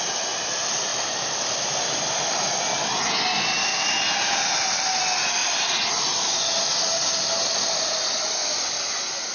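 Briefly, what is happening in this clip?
Jet engines of a US Airways Boeing 757 taxiing and turning on the runway.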